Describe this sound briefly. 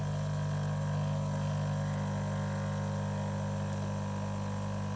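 Bosch Tassimo Happy pod coffee machine brewing an espresso pod.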